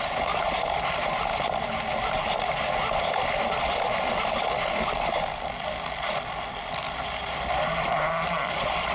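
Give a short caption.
Hexapod robot's hobby servo motors whirring and grinding as it walks in a slow one-leg-at-a-time gait; the servos' gears are almost worn through, creaking and grinding.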